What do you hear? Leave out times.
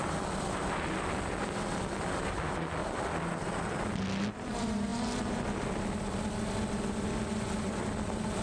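DJI Phantom quadcopter's motors and propellers buzzing steadily, heard from the drone itself, with wind buffeting the microphone.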